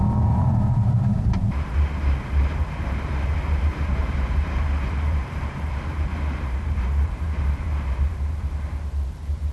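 Low, steady rumble of wind and road noise picked up outside on the bonnet of a Mercedes-Maybach S 600 rolling slowly along a paved lane. It takes over abruptly about one and a half seconds in from a deeper in-cabin hum.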